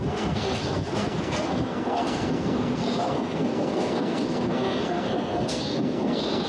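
1938 Tube Stock electric train running slowly past along the platform, a steady rumble of wheels and motors with irregular sharp clicks from the wheels on the rails.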